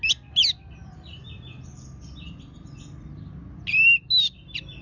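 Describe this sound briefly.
Orange-headed thrush singing.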